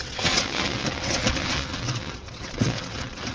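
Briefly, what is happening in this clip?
Clear cellophane gift wrap crinkling and rustling as it is folded and gathered by hand around a gift basket.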